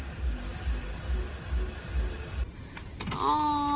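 Car interior with a pulsing low road rumble; about three seconds in, an electric power window motor starts up with a short rising whine and then runs with a steady hum.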